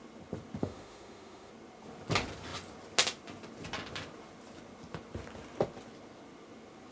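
A cat pouncing and scrambling on a bedspread after a feather wand toy: scattered soft thumps and fabric rustles, with the loudest cluster about two to three seconds in.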